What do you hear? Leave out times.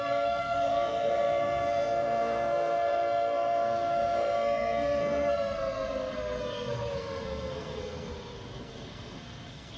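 A loud wailing siren.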